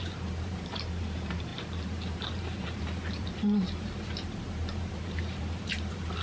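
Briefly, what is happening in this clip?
Close-up chewing of a seasoned potato fry, with soft wet mouth clicks.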